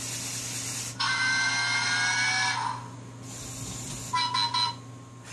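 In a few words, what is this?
toy robot motor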